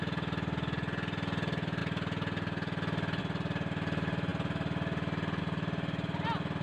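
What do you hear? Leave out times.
Small boat engine of a motorized outrigger fishing boat (bangka) running steadily at low throttle.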